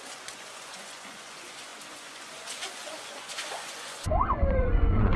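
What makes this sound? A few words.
siren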